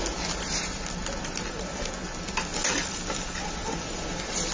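Meat sizzling in a wire grill basket over hot charcoal in a metal brazier, a steady hiss with scattered small crackles and one louder pop a little under three seconds in.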